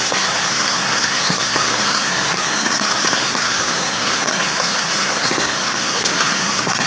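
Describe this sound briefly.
Steady hiss of light rain with many faint, irregular ticks of drops pattering on foliage.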